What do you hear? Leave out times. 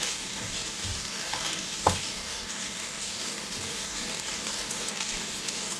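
Chicken pieces and chopped tomato sizzling steadily in a frying pan while a wooden spoon stirs them.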